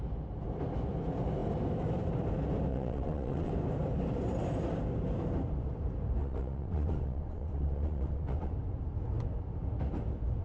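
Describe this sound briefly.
Hankyu 8000 series electric train running at speed, heard from inside the car: a steady rumble of wheels and running gear.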